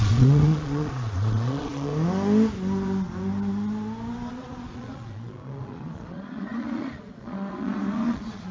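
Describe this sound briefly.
Ford Escort rally cars at full throttle passing one after another, engines revving up and dropping in pitch at each gear change.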